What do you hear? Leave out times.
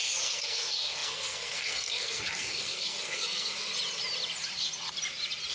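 A mixed flock of common starlings and fieldfares chattering, a dense high-pitched twittering of many overlapping calls.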